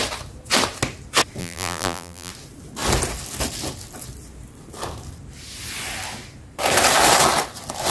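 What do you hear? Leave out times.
Plastic cling film crinkling and crackling as it is stretched over and handled around a plastic mixing bowl of dough, mixed with hands working the dough in the bowl. It comes as a run of short crackles.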